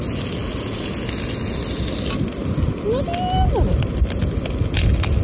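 Slices of canned ham frying in a nonstick camping pan on a gas stove, a steady sizzle, with wooden chopsticks clicking against the pan as the pieces are turned and a single knock a little past three and a half seconds in.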